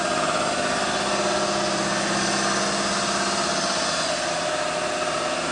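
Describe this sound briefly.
CNC lathe machining a cast aluminium part under flood coolant, heard through the mostly shut door: a steady machine sound with a constant whine.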